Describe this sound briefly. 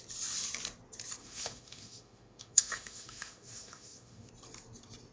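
A folded square of paper rustling and creasing as fingers fold its flaps and press them flat against a wooden table, in short scratchy swishes.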